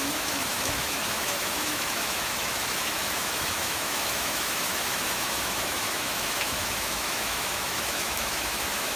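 Steady rain falling on a wet street, an even, unbroken hiss.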